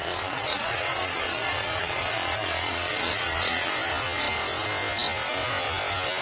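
Steady buzzing drone of a DHC-3 Otter float plane's engine and propeller with a hiss of spray as the floats plough through the water on the landing run.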